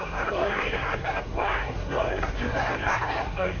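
Men's voices talking over one another in casual conversation, with a laugh near the end and a steady low hum underneath.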